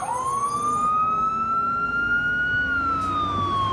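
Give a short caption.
Fire engine siren on an emergency run.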